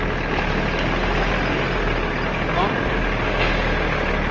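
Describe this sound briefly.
A car engine idling steadily, heard from inside the stopped car, under an even hiss of background noise.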